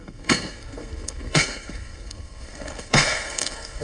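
Three sharp chopping blows of a tool into a birch trunk, about a second or a second and a half apart, each with a short ring.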